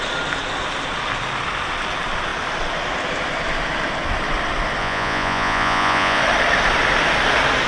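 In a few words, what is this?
truck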